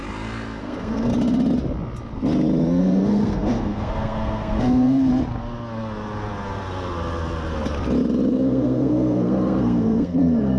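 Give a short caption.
Dirt bike engine revving up and down again and again under changing throttle, its pitch climbing and falling repeatedly.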